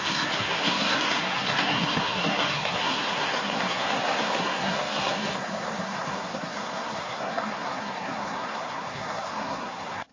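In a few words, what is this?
model train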